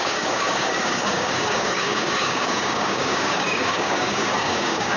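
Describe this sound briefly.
Alishan Forest Railway narrow-gauge steam train running along the track, heard from an open carriage window: a steady rumble of wheels on rail, with high wheel squeals that come and go several times as the train takes curves.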